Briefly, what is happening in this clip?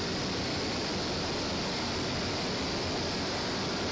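Propeller airplane's engine and airflow heard from inside the cockpit in flight: a loud, steady drone with an even hiss, unchanging throughout.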